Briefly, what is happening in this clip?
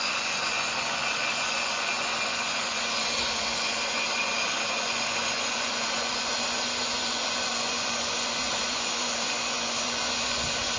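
Electric drill spinning a polishing wheel against an aluminium scooter deck: a steady motor whine over a rubbing hiss.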